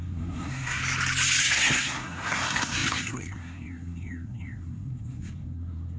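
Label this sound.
water splash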